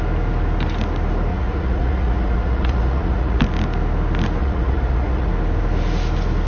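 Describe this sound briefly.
Steady low rumble of a car, heard from inside the cabin, with a few faint ticks.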